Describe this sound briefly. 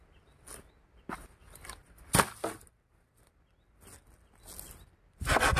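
Wood being sawn by hand in bursts of rapid back-and-forth strokes.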